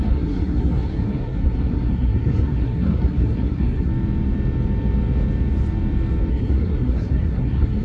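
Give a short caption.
Inside the cabin of an Airbus A350-900 climbing after takeoff: its Rolls-Royce Trent XWB turbofan engines run at climb thrust, a steady deep rush of noise with several steady humming tones on top.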